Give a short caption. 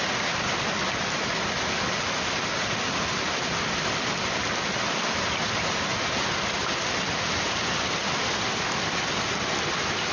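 Steady rain falling on leaves and a roof, an even hiss with scattered sharper drip ticks.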